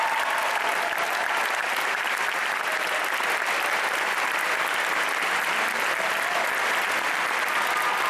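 Audience applauding steadily, a dense clapping of many hands.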